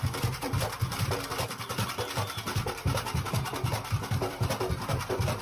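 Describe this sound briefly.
Junkanoo band playing in the street.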